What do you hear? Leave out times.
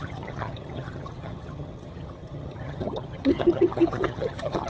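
Pool water lapping and splashing in small, scattered bursts as feet kick and dangle in an above-ground pool, over a steady low hum.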